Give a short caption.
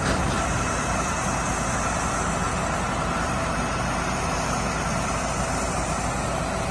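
Mack stone slinger truck's diesel engine running steadily, driving the conveyor belt that flings gravel, with a continuous mechanical drone and hiss.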